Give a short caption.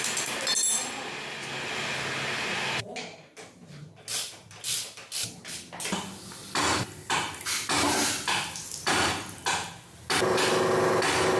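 Hand tools knocking and clinking on the motorcycle's metal parts, a dozen or so separate strikes.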